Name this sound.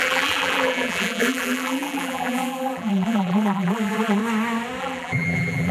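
car engine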